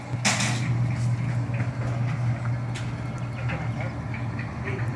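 Portable drum concrete mixer running with a steady low hum, with a short hiss about half a second in and scattered light clicks.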